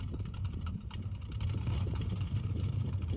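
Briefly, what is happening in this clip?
Dodge Charger's engine running at idle through its twin tailpipes: a steady, low exhaust rumble.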